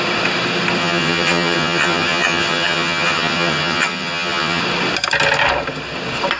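Light clicks and taps of a chainsaw carburetor and its linkage being handled and seated in its housing: a few single ticks at first, then a quick clatter of clicks about five seconds in. A steady background hum runs under it and drops away near the end.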